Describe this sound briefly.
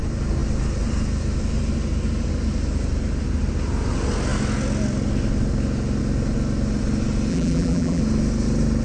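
Suzuki V-Strom DL650 motorcycle's V-twin engine running at riding speed in traffic, with wind rushing over the camera microphone.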